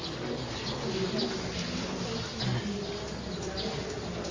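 Steady high-pitched insect drone, slightly wavering, with a faint murmur of voices underneath.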